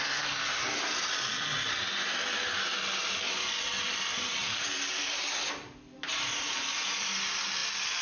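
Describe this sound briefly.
Compressed-air canister spray gun with an extension wand hissing steadily as it sprays rust-prevention treatment into the roof perimeter seams.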